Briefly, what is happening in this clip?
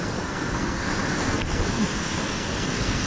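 Whitewater rapids rushing and splashing loudly right around a kayak, with water and wind buffeting the microphone.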